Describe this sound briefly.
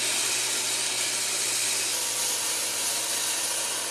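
Belt grinder running, with the knife's brass butt cap held against the sanding belt.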